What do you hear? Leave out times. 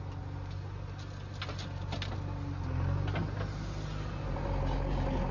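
Four-cylinder diesel engine of a JCB 3DX Eco Xpert backhoe loader running as it digs and loads soil.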